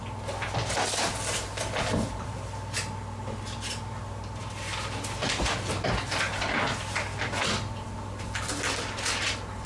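Thin pages of a large Bible being flipped and turned by hand: a series of short papery rustles and flicks, the sharpest about three-quarters of the way through.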